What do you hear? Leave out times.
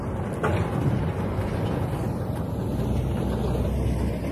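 Wind rumbling steadily on the phone's microphone while the man jogs.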